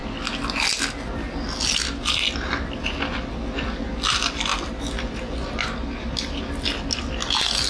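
Close-up crunchy bites and chewing of crispy fried chicken, a string of irregular crackling crunches with the loudest near the start, around the middle and near the end.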